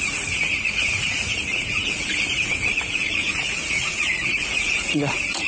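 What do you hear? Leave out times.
A dense flock of young broiler chicks peeping together in a steady chorus.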